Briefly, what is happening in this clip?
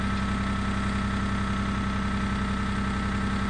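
A John Deere compact tractor's diesel engine running steadily, heard from the operator's seat, with a constant whine over the engine note.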